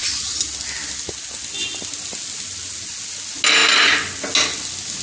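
Moong dal halwa frying in ghee in a nonstick pan: a low, steady sizzle with faint ticks. About three and a half seconds in comes a short loud noise, then a sharper click just under a second later.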